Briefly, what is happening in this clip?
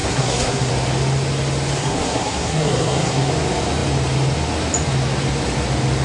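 A 2012 Gillig Advantage low-floor city bus's engine heard from inside the cabin.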